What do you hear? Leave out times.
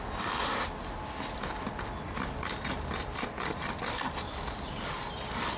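Hand earth auger being twisted down into lawn soil, its blade scraping and crackling through turf and earth in short gritty bursts.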